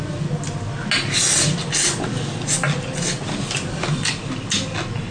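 Eating sounds: wooden chopsticks and a spoon clicking and scraping against a stainless-steel tray of salad and noodles, in many short irregular clicks with a longer scrape about one and a half seconds in, alongside chewing.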